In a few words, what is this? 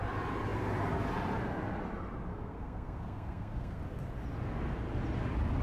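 car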